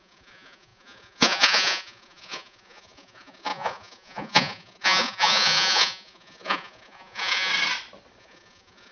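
Cordless drill run in about six short bursts, spinning fasteners out of a pickup truck's headlight mount. The longest burst, about halfway through, lasts about a second.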